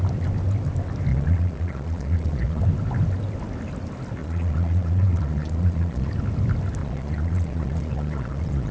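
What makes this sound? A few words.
glacier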